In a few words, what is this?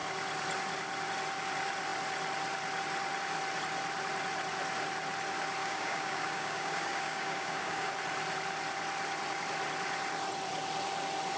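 car engine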